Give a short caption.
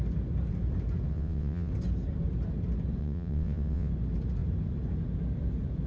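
Cabin noise of an Embraer E190 rolling on the runway: a steady, loud, deep rumble from its GE CF34-10E turbofans and the wheels.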